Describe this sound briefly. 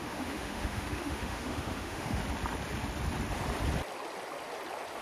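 Creek water rushing, running high after heavy rain.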